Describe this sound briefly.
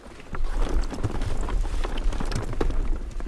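Bell peppers being tipped from plastic picking baskets into a cardboard bulk bin, tumbling and knocking against each other in runs of dull thuds, over a steady low rumble.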